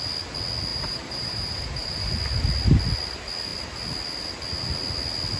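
Crickets chirping in a steady high-pitched pulsing trill, about two pulses a second, over a low rumble that swells to its loudest about three seconds in.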